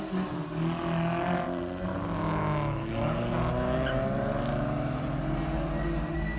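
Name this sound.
car engine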